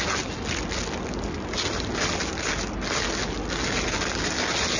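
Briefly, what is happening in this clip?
Thin plastic packaging being crinkled and torn by hand.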